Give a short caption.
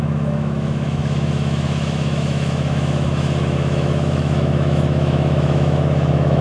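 Wooden runabout speedboat's engine running at a steady pitch at planing speed, slowly getting louder as the boat comes close, with the hiss of spray from the hull.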